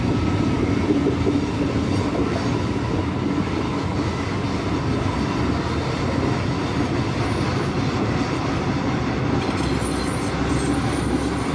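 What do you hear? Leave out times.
Passenger trains rolling past on the line, a long ICE high-speed train among them, with a steady loud rolling noise.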